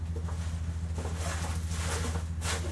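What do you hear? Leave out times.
Paper shipping mailer and bubble wrap rustling and crinkling in several short strokes as a bubble-wrapped item is pulled out.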